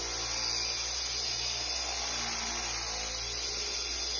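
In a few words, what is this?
car polisher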